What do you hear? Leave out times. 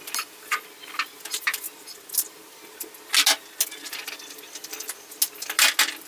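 Light clicks and knocks of plastic and metal parts being handled as a chainsaw converter's safety guard and bracket are fitted onto an angle grinder.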